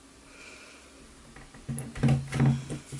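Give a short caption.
A plaster face cast and a plaster-jacketed silicone mold being moved about on a wooden tabletop.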